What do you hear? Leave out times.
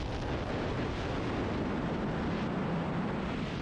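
Wind rushing over the microphone together with a snowboard's base and edges scraping over packed snow at speed.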